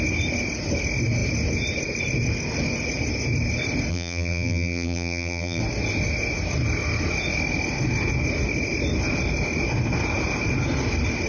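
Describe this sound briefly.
Crickets and other night insects trilling steadily, several high continuous tones layered together, over a faint low rumble.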